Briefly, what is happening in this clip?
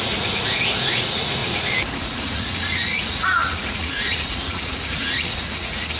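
Cicadas (semi) calling in summer trees.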